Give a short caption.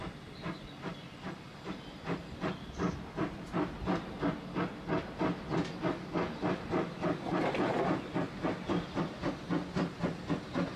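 Steam locomotive in GWR green livery working hard at the head of a train of coaches.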